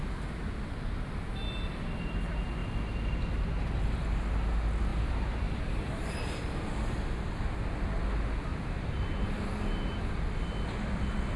Songjiang Rd., Zhongshan Dist. - walking on the Road
Walking in the small streets, Traffic Sound, Various shops voices, Binaural recordings, Zoom H4n+ Soundman OKM II
Zhongshan District, Taipei City, Taiwan, 20 January 2014, 16:08